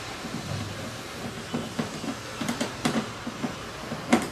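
Screwdriver and hands working at a motorcycle's plastic fairing and screws: scattered sharp clicks and knocks, two close together near the end, over a steady low hum.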